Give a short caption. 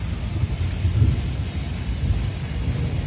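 Thunder rumbling low over steady falling rain.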